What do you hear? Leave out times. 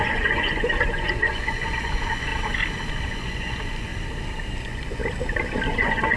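Muffled underwater bubbling and hiss of scuba breathing, heard through the action camera's waterproof housing.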